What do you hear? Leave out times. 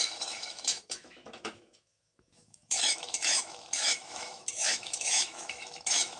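Metal spatula scraping and stirring peanuts in a dry pan, the nuts rattling and clicking against the pan as they roast. It comes in bouts of busy stirring with quieter gaps of single clicks between.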